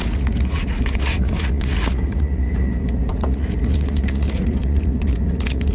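A paper snack packet being opened and handled, giving many short crackles and rustles, over the steady low rumble of a KTX high-speed train's cabin.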